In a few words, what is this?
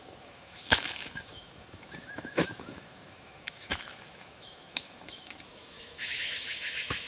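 digging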